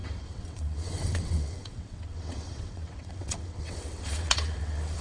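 Soft rustling of a layout blind's fabric cover and a few faint clicks of its metal door frame and locking pin being fitted, over a steady low hum.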